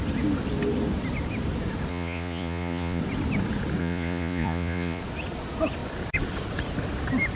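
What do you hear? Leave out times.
Domestic ducks calling in a quick run of short, repeated calls.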